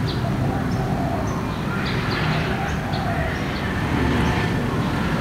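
Airbus A319 jet airliner passing high overhead, heard as a faint, steady low rumble. Short, high bird chirps repeat about once or twice a second.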